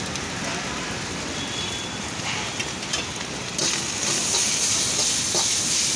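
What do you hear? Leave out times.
Schezwan noodles and rice sizzling in a hot wok while a steel ladle stirs and scrapes, with an occasional clink of the ladle on the pan.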